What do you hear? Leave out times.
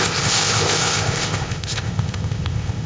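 A short hummed "mm" in a girl's voice.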